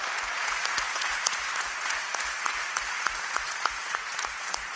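Congregation applauding, a dense patter with individual sharp claps standing out, easing slightly toward the end.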